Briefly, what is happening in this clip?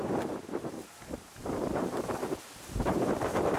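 Wind buffeting the microphone in uneven gusts.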